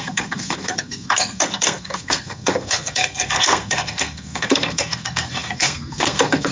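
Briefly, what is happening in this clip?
Irregular clicks, taps and small knocks of hands handling parts on a lawn tractor's engine, over a faint low hum.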